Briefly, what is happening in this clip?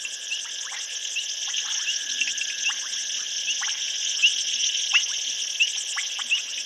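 Night chorus of crickets and other insects: a steady high-pitched trilling.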